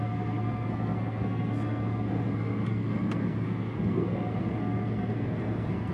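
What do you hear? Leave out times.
Steady jet cabin noise inside a taxiing Boeing 777-300ER: its engines at taxi power give a low hum with several held whining tones over a rushing bed.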